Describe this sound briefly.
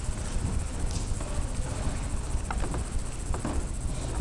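Room tone with a steady low rumble, broken by a few soft knocks and shuffles.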